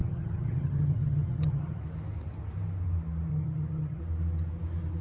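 A steady low mechanical hum, like a running motor, with a few faint light clicks.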